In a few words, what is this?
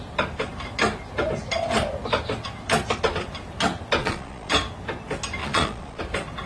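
hydraulic ram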